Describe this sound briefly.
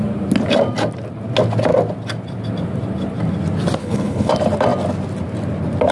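Hand tools, a wrench and a screwdriver, clinking, tapping and knocking on the water pump's metal fittings and its steel housing in irregular clusters of sharp clicks. A low steady hum runs underneath.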